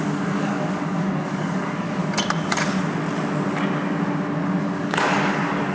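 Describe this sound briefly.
Ice hockey rink sounds over a steady low hum.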